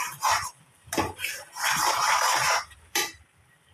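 Steel spoon scraping and stirring thick, nearly done besan halwa in a steel kadhai: irregular scraping strokes, with a sharp clink of metal about three seconds in, then a brief pause.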